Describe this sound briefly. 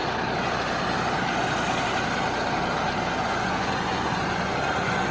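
Massey Ferguson 1035 DI tractor's three-cylinder diesel engine running steadily as the tractor is driven slowly with a trailer hitched behind.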